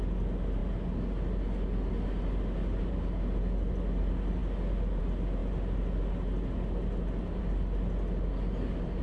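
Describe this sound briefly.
Siemens Desiro (DB class 642) diesel multiple unit running at speed, heard from the driver's cab: a steady low diesel-engine drone mixed with the rumble of wheels on the rails.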